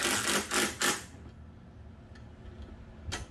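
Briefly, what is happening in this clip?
Cordless drill tightening the top fork clamp bolts in four short bursts of rapid clicking.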